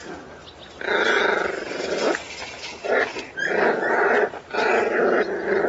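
Three-week-old Texas Heeler puppies growling faintly as they play-fight, in several long stretches from about a second in.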